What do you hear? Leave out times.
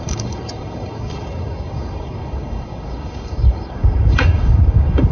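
A kitchen knife peeling a dry-skinned onion.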